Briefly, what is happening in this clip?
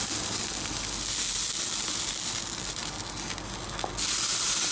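Leftover burger fat sizzling in a hot frying pan.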